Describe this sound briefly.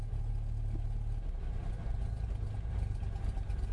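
Cessna Skyhawk's piston engine at idle, a steady low drone heard from inside the cockpit as the plane rolls along the runway after landing.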